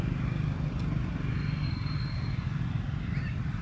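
Steady low rumble of outdoor background noise, with a faint thin high tone for about a second near the middle.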